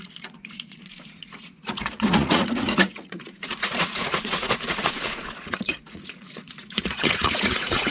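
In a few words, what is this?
kitchen faucet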